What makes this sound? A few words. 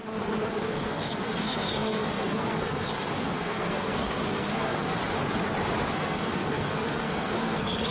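insects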